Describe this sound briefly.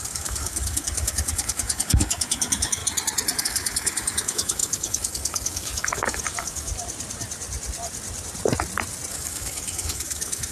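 Mini sprinklers spraying water: a steady high hiss with a rapid flutter, broken by a few short sharp sounds.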